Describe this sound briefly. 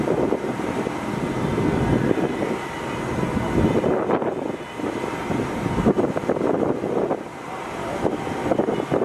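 Wind buffeting the microphone over a busy outdoor harbour background.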